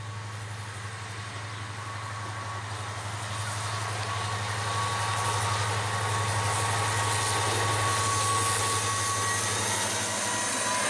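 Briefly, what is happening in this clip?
A diesel locomotive hauling an express passenger train approaches.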